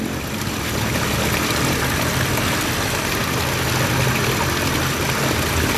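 Small waterfall trickling and splashing over rocks into a pool, a steady hiss of running water with a low rumble underneath.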